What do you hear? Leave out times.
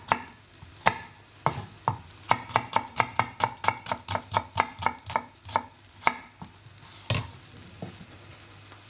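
A chef's knife chopping shallots on a plastic cutting board.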